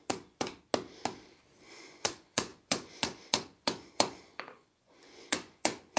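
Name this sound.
hammer on anvil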